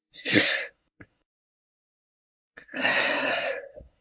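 A woman taking audible breaths of an essential oil's scent from a small bottle held at her nose: a short breath about half a second in and a longer one about three seconds in, with a quiet pause between.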